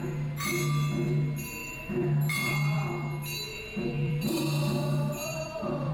城隍廟, Chenggong St. - In the temple
Morning in front of the temple
Binaural recordings
Hualien County, Taiwan, 29 August 2014